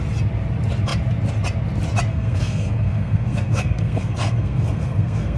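Kitchen knife slicing raw beef on a plastic cutting board, the blade tapping the board about twice a second, over a steady low hum.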